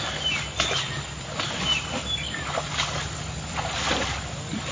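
Footsteps rustling and snapping through dry undergrowth and leaf litter, with a few short bird chirps and a steady high-pitched whine behind them.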